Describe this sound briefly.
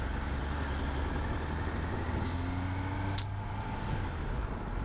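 Kawasaki Ninja ZX-10R's inline-four engine running low and steady at city-traffic speed.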